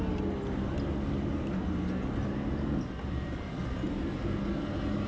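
Battery-powered bumper car driving across a paved floor: a steady low rolling rumble with a motor hum, easing slightly about three seconds in.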